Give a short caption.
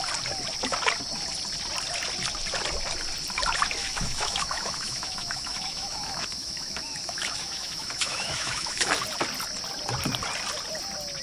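A hand mixing flour into a wet yogurt, milk, oil and egg mixture in a glass bowl, bringing it together into dough: soft, irregular squishing and scraping of fingers through the wet flour and against the glass.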